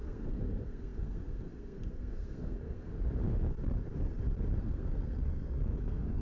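Wind buffeting the microphone on a moving motorcycle in a strong wind: a loud, steady low rumble that gets a little louder about three and a half seconds in.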